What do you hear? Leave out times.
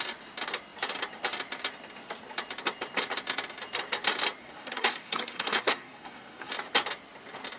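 Hamster gnawing on the metal wire bars of its cage: a rapid, irregular clicking rattle with a few short pauses.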